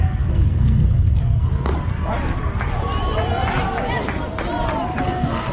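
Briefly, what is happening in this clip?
Overlapping voices of players and spectators calling out and chattering around a baseball diamond.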